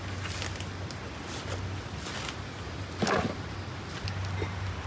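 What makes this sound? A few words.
branches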